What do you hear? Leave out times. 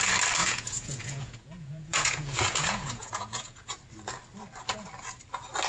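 Gloved hands handling small bolts and washers.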